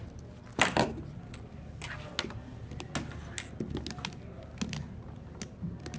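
Plastic Rubik's-type puzzle cubes being handled and set down on a table mat: a run of light plastic clacks and taps, with a louder clatter about half a second in.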